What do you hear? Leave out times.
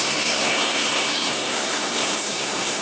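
A steady, loud rushing hiss with faint distant voices in it.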